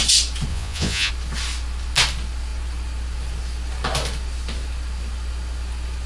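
Clicks and light knocks of a clear acrylic quilting ruler and rotary cutter being handled on a cutting mat while a quilt block is trimmed. There is one sharp click about one and a half seconds in and a brief scraping stroke about three and a half seconds in, over a steady low hum.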